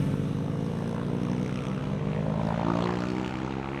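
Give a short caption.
Motorcycles riding through a tight bend one after another, each engine rising in pitch as the bike accelerates out of the curve.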